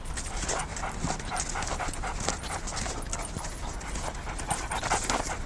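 A pug panting in short, noisy breaths, several a second.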